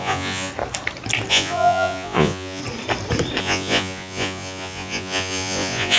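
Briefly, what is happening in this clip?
Close-miked mouth sounds of a person eating curry and rice by hand: quiet wet chewing and lip smacks with irregular sharp clicks and crunches, plus fingers working the rice on the plate.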